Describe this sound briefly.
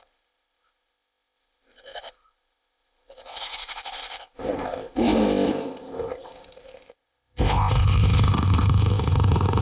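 A series of animal sounds.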